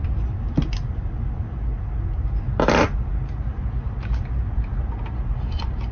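Plastic LEGO bricks of a Volt Frigate model clicking and knocking as the model is handled and its sections moved, with a louder, noisy rattle of plastic lasting about a third of a second about two and a half seconds in. A low steady hum sits underneath.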